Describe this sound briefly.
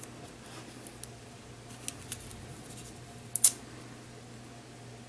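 Tape and foil sheets being handled on a cutting mat: faint rustles and small clicks.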